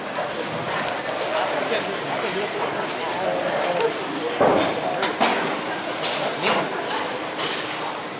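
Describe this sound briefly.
Busy bowling-alley din: voices talking in the background, the rumble of balls rolling down the lanes, and pins crashing several times.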